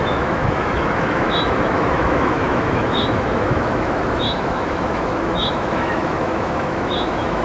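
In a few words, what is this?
bird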